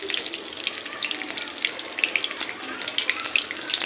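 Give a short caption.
Eggplant slices in gram-flour batter (beguni) deep-frying in hot oil in an iron kadai.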